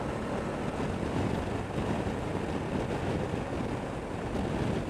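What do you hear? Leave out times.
Honda Deauville NT650V's V-twin engine running steadily while the motorcycle rides along at road speed, mixed with the rush of wind and road over the mic.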